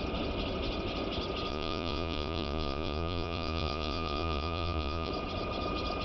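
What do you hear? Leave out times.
Scale RC model of a Boeing Vertol CH-113 tandem-rotor helicopter, driven by a single electric motor: a steady whine over the rapid chop of its two rotors. It lifts off into a low hover in the latter part.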